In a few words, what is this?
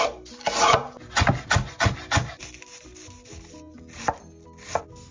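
knife chopping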